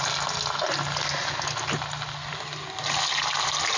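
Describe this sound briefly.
Hot ghee in a steel karahi sizzling loudly as handfuls of freshly cut chips are dropped in to fry.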